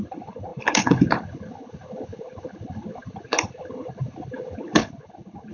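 Computer mouse clicks: a quick cluster of sharp clicks about half a second in, then two single clicks about a second and a half apart, over a faint steady background hiss.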